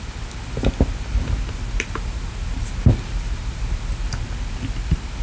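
Scattered clicks of a computer keyboard and mouse, about a dozen short ones at uneven gaps, the loudest about two and a half seconds in.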